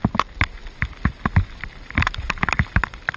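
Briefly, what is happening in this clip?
Rain pattering on the camera's housing.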